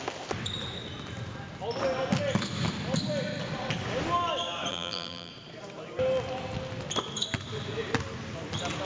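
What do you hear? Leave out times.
Live basketball game sound: the ball bouncing on a hardwood court, sneakers squeaking and players calling out to each other.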